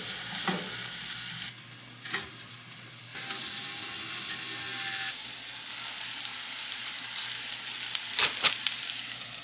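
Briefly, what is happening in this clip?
Vegetables sizzling in a white ceramic frying pan while a plastic spatula stirs and scrapes the pan, with a few sharp knocks.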